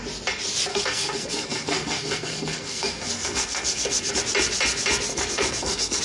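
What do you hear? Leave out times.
Abrasive pad rubbing over an engraved metal wheel hub in quick back-and-forth strokes: a continuous dry scratching with a few brief pauses. The pad is scuffing back the raised carving so the blackened background stays dark.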